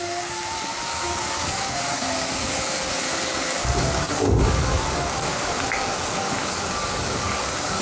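Ribbon pakoda dough deep-frying in hot oil in a kadai: a loud, steady sizzle of oil bubbling around the dough, which cuts off sharply near the end. About four and a half seconds in there is a dull thump, followed by a few sharp clicks.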